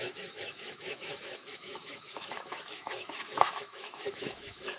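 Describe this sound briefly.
Wood campfire crackling, with many sharp pops and snaps.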